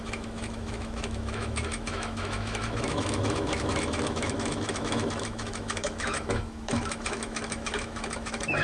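Industrial lockstitch sewing machine running and stitching fabric, a fast even needle clatter over a steady motor hum. It stops briefly about six and a half seconds in, runs again, and a short louder sound comes near the end.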